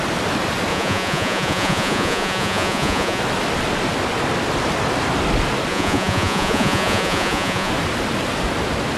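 Whitewater rapids rushing loudly and steadily around a kayak, heard up close from the boat at water level.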